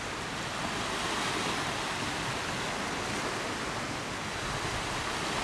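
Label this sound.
waves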